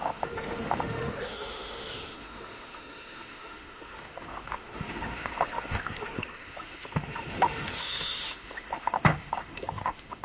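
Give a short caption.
Underwater sound through a GoPro housing: a scuba diver's regulator breathing, with two short hissing breaths and the crackling, gurgling rumble of exhaled bubbles, and scattered clicks and knocks.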